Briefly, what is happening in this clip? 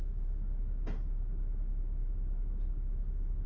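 Double-decker bus heard from on board: the steady low rumble of the bus running.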